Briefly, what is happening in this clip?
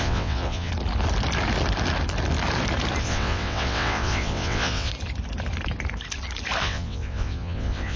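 Mute swans and their cygnets dabbling in the shallows.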